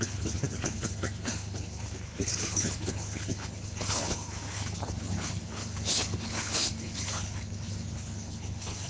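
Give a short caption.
Outdoor ambience around a group of macaques: faint background voices and a steady low hum, with scattered small clicks and rustles.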